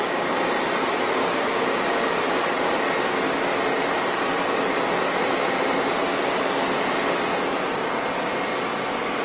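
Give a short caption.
Bombardier-built R62A subway train standing in the station, its onboard equipment giving a steady hum.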